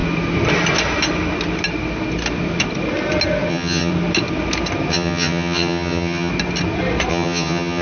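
Irregular light metallic clicks of a wrench working the nut of an injector-cup puller as it draws an old injector cup out of a Volvo D12 cylinder head, over a steady shop hum.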